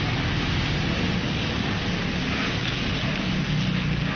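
Steady rumble and hiss of traffic passing on the street.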